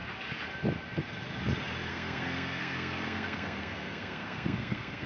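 Strong wind gusting against the microphone in low buffeting thumps, while a motor vehicle's engine hums past on the street from about one and a half seconds in until about four and a half.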